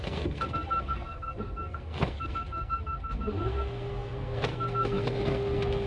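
Car crusher working as its lid presses down on a pickup truck: a low engine drone and a hydraulic whine that slides up and then holds steady from about halfway, with a couple of sharp metal cracks. A rapid high beeping comes and goes over it.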